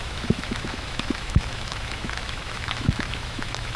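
Scattered drips tapping on leaf litter and clothing, a quiet run of irregular light ticks over a faint low hum. Two sharper dull thumps stand out, near one and a half seconds in and again about a second and a half later.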